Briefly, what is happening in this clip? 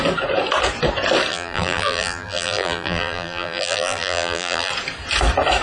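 Hands handling and opening a cardboard trading-card box on a tabletop: scattered taps, knocks and rustles of the box and its lid.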